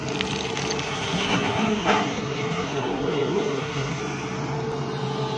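Sany hydraulic crawler excavator's diesel engine running steadily as the boom and arm move, with a couple of brief knocks around one and a half seconds in.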